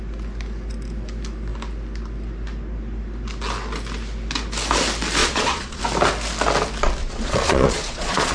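Plastic packaging bags crinkling and rustling as they are handled and rummaged through, starting about three and a half seconds in and loudest a couple of seconds before the end.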